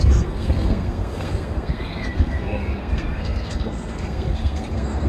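Wind buffeting the microphone in a low rumble, strongest just at the start, with a few short bird chirps over it.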